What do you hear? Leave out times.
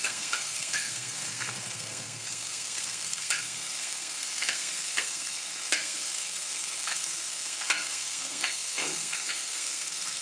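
Yardlong beans, potatoes and tomatoes sizzling in oil in a metal kadhai while a flat metal spatula stirs them, scraping and clicking against the pan.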